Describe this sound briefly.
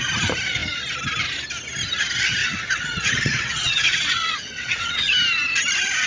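A large flock of gulls, many of them juveniles, calling over one another: a constant din of many high, short calls that rise and fall and overlap without a break.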